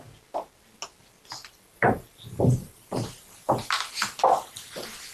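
Footsteps on a hard floor and handling thumps at a lectern, from a microphone and papers: about a dozen soft knocks at irregular intervals, the loudest about two seconds in.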